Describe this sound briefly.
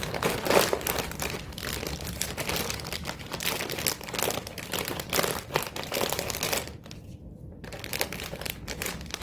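Plastic bag of dry pasta crinkling and rustling, a dense crackle lasting most of the stretch, as the macaroni is handled and poured into a bowl.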